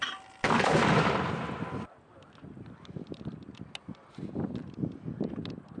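Mortar firing: one loud blast less than half a second in as the round leaves the tube, dying away over about a second and a half.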